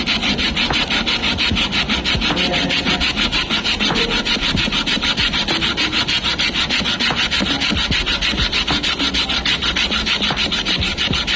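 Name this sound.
sandpaper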